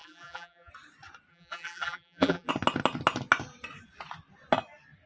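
Wire whisk stirring a dry, crumbly mix of crushed biscuit and oil in a stainless steel bowl, its wires clicking and scraping against the metal. The strokes come fast, about five a second, around the middle, with a last sharp clink near the end.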